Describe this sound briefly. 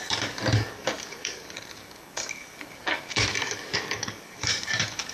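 Plastic clicks, snaps and scrapes of a Transformers Siege Thundercracker action figure's joints and parts being folded and moved by hand, coming irregularly.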